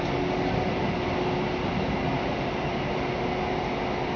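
Running noise of a passenger train heard from inside the coach: a steady rumble from the wheels and track, with a faint constant hum.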